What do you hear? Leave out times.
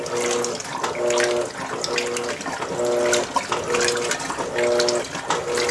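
Electrolux LWI13 washing machine filling with water for its first rinse, water running into the tub over a steady low hum.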